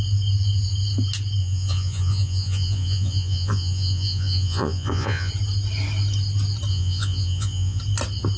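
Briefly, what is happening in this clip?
Crickets chirping steadily in the background over a low, steady hum, with a few scattered light clicks and taps as the circuit board and parts are handled.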